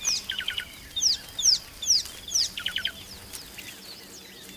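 Wild birds calling: a string of quick, high chirps that slide downward, with two short bursts of rapid repeated notes.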